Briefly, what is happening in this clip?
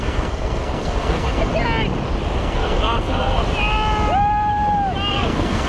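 Freefall wind rushing over the camera microphone in a tandem skydive, loud and steady, with a few long, held pitched cries over it.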